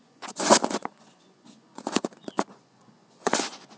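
Three short rustling bursts with a few sharp clicks between them: handling noise on a phone's microphone while the phone is being used.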